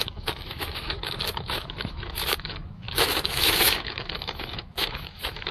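Plastic MRE packaging crinkling and rustling as the entrée pouch is slid into the flameless ration heater bag: many small crackles, with a louder, longer rustle about three seconds in.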